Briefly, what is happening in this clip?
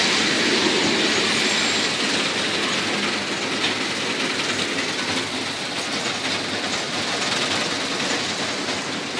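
Stationary hop-picking machine running: a steady, loud mechanical clatter and hum from its conveyor belts and sieves, with a faint high whine throughout.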